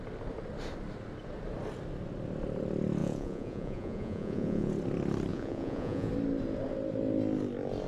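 Honda Vario 125 scooter's single-cylinder engine pulling away and accelerating, its pitch rising steadily from about two and a half seconds in and dropping back near the end, over a low wind rumble on the microphone.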